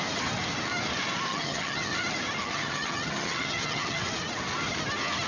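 Wind and surf noise on an open beach, with intermittent wavering high squeaks over it.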